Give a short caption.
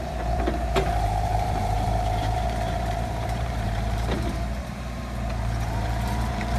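Takeuchi TL150 compact track loader driving and working, its diesel engine running steadily with a whine over it, rising and falling with load. A few sharp knocks now and then.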